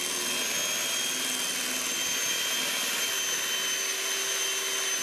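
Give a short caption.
Electric kitchen mixer running steadily at speed, with a high, slightly wavering motor whine.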